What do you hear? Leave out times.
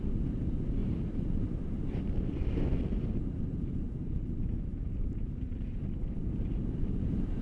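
Wind noise from the airflow of a paraglider in flight, buffeting the camera's microphone: a loud, steady, low rush that swells slightly now and then.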